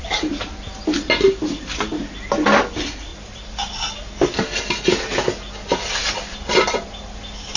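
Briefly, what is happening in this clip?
Metal cooking pots and lids clanking and scraping as they are handled and set down: a string of sharp clanks and clatters, some ringing briefly.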